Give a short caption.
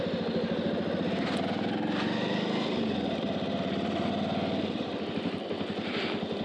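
Bajaj Avenger 160 Street's single-cylinder engine running as the motorcycle pulls away.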